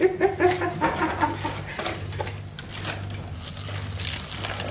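Aluminium foil crinkling and rustling as foil parcels are pulled open in a frying pan, with sharp clicks of a metal fork against the foil and pan.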